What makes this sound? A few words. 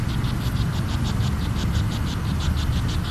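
insect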